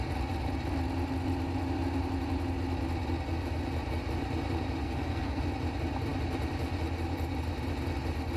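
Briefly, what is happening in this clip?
Two-seater dragster's engine idling steadily while the car sits staged, heard from the cockpit.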